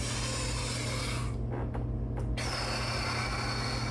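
A woman's deep breaths through the mouth, paced to slow arm sweeps: one long breath, a pause of about a second, then a second long breath.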